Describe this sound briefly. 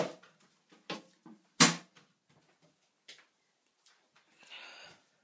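Rustling handling noise of a phone being moved about, with two loud sharp knocks.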